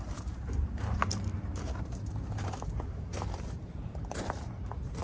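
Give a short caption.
Footsteps crunching on gravel, irregular and uneven, over a low steady rumble.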